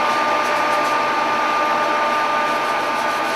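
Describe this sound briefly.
A small electric motor running with a steady whir and a faint, high, steady whine.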